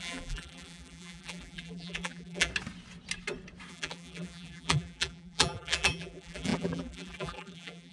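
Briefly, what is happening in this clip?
Irregular metallic clicks, clinks and knocks of hand tools and steel drum-brake hardware (springs, retaining pins and shoes) being worked loose on a van's rear brake backing plate, a few strikes ringing briefly. A faint steady hum runs underneath.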